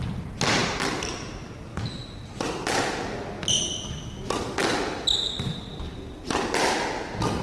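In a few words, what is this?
squash ball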